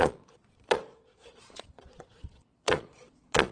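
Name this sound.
cleaver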